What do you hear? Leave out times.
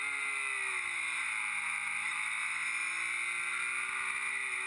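Motorcycle engine heard onboard while riding through bends, its revs dropping and climbing again several times, under steady wind and road noise.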